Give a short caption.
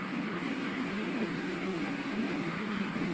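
Steady, unbroken rushing of river water picked up by an outdoor webcam microphone, with no separate splashes standing out.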